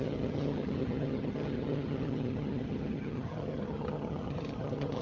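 A car engine idling steadily, holding an even, unchanging hum.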